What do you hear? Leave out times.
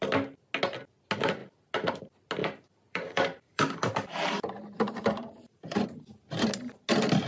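Food items being set one by one into clear plastic organiser bins and onto fridge shelves.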